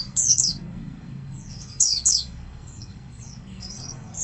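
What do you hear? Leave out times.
White-eye (pleci) singing in the ngalas style.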